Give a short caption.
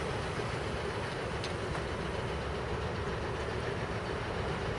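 City street traffic: cars and trucks running past, a steady rumble of engines and tyres.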